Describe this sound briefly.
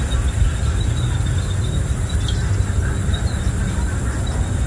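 Steady low rumble of wind on the microphone.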